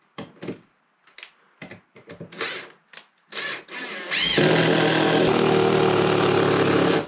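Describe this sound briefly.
Cordless drill driving screws into the framing boxed in around a stovepipe hole in the wall.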